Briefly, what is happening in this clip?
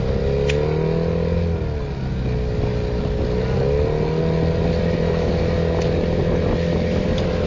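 Gasoline outboard motor pushing a small inflatable boat along at cruising speed.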